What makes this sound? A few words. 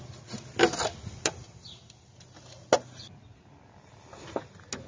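hiss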